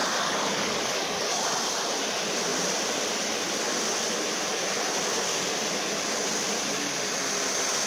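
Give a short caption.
Passenger train hauled by an EP07 electric locomotive passing through the station at speed without stopping. A rush of wheels on rail builds as it approaches, holds steady and loud while the coaches go by.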